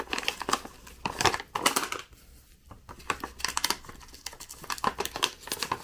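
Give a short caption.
A resealable foil stand-up pouch crinkling and rustling as it is handled and pulled open by hand.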